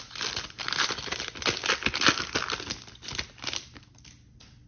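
Plastic-foil wrapper of a trading-card pack being torn open and crinkled. A dense run of crackles thins out to a few scattered ones after about four seconds.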